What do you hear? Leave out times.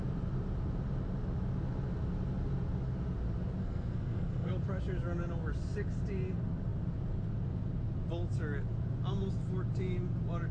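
A 1939 Plymouth street rod's engine and road noise heard from inside the cabin while cruising on the highway: a loud, steady low drone.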